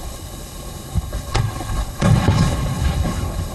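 Aerial firework shells booming: two sharp reports less than a second apart, just under one and a half seconds in, with smaller thuds around them and a low rumble of echoes rolling between.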